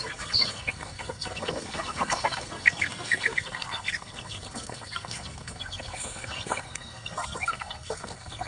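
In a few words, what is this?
chicken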